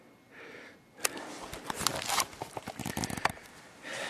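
A couple of faint breaths, then about two seconds of irregular rustling, crinkling and clicks as the handheld camera is handled and turned around toward the face.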